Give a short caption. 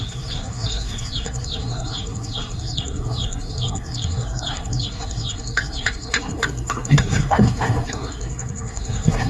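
A bird chirping steadily.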